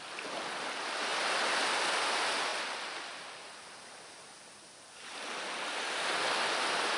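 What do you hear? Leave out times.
Sea surf.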